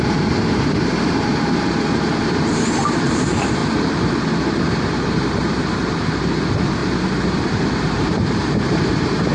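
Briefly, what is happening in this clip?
Diesel engine of a JCB tracked excavator running steadily close by.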